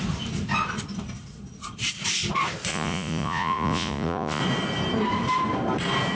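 Forging-shop din: heavy machinery running steadily with a low rumble, short squeals, and a few sharp metallic knocks between about a half and two and a half seconds in.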